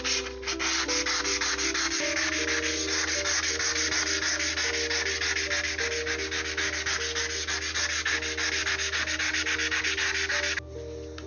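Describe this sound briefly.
220-grit sandpaper rubbed back and forth by hand along the steel blade of a handsaw, a rapid, steady run of rasping strokes that cleans rust and grime off the blade.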